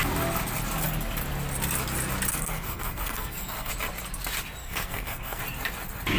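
Raw cassava being grated on a stainless steel box grater over a steel bowl: faint, irregular rasping strokes.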